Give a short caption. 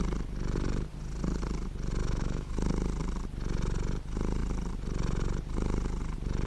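Blue British Shorthair cat purring steadily and loudly, close up, while its head and chin are stroked. The purr swells and eases in a regular rhythm with each breath.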